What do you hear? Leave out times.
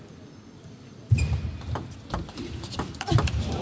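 Table tennis rally: the ball clicking rapidly off bats and table.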